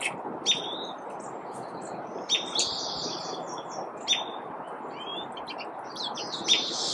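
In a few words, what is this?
songbird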